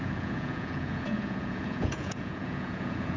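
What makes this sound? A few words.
engine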